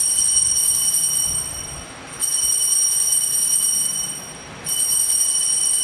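Altar bells shaken in three long peals of about two seconds each, with short breaks between, marking the elevation of the host at the consecration.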